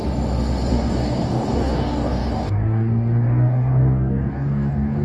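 A freight train rolling past, a dense steady noise heavy in the low end. It breaks off abruptly about two and a half seconds in, and a helicopter's steady droning hum follows.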